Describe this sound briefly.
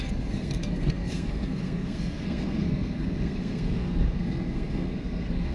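Car driving along a road: a steady low rumble of engine and tyres.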